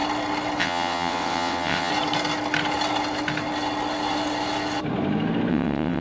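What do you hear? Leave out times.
Electric hum and whir of Lionel toy train accessories running: a barrel loader and cranes. The sound changes abruptly several times.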